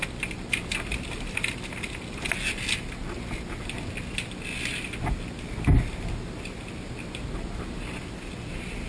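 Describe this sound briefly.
Via ferrata lanyard carabiners clinking and sliding along the steel safety cable, a scatter of small metallic clicks. There is a single dull thump late on.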